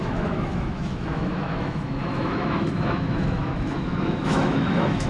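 Fixed-wing airplane flying over near an airport: a steady engine drone with a faint high whine that slowly drops a little in pitch.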